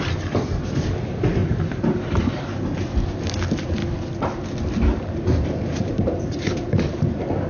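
Norwegian Forest Cat kittens playing on a hardwood floor: irregular light taps, scuffles and paw patter as they scamper, pounce and swat at each other.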